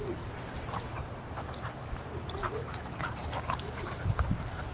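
A young Vizsla and a Border Collie play-fighting: a few short whines that rise and fall, over soft scuffling and small clicks as they tussle.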